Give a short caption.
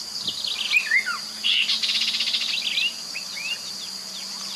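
Chestnut-capped babbler singing.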